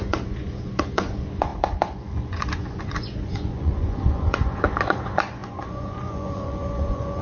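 Sharp plastic clicks and taps as a small battery-powered plastic toy washing machine is handled and its battery compartment is worked. About five and a half seconds in, a steady whine starts: the toy's small electric motor running.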